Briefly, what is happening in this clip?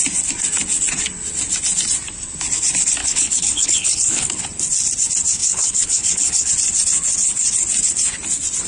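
Toothbrush bristles scrubbing oily, degreaser-softened crust off a motorcycle engine's carburettor and crankcase in rapid back-and-forth strokes.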